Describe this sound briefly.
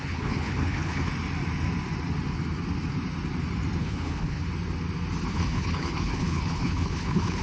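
Diesel engines of farm tractors and a combine harvester idling steadily with a strong low hum.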